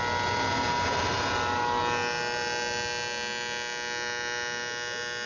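A long, steady horn blast of several notes sounding together, like an air horn or train horn.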